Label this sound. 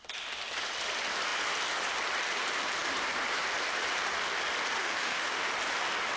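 audience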